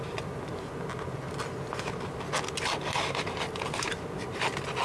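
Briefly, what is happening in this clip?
Sheet of book paper rustling and crinkling as it is handled and slid under a circle paper punch, with a few sharp clicks.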